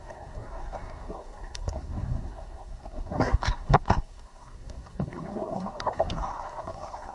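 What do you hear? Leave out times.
Sea water heard through a waterproof camera housing taken on a breath-hold dive.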